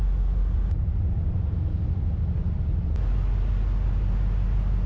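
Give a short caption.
A loud, steady low rumble with a hiss above it, its texture shifting abruptly a few times.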